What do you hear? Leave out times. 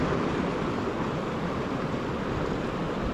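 Shallow mountain river rushing steadily over boulders in small rapids.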